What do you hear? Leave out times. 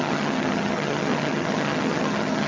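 Inclined elevator car climbing its sloped track toward the upper station, a steady mechanical running hum that grows slightly louder as the car nears.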